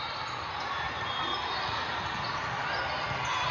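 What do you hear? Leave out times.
The steady din of a large indoor volleyball hall with several courts in play: balls being hit and bouncing, scattered short squeaks, and crowd chatter echoing through the hall.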